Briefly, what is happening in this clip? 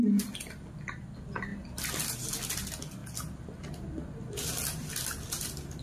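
Wet chewing and lip-smacking sounds from eating satay off a wooden skewer, a run of short smacks and clicks.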